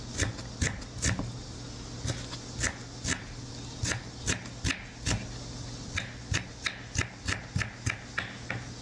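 Kitchen knife chopping an onion on a wooden cutting board: sharp knocks of the blade against the board, about two to three half a second in short runs with brief pauses.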